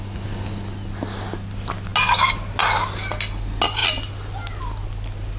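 Metal spoon clinking and scraping in a small steel bowl: a few light clicks and taps between about two and four seconds in, over a faint low hum.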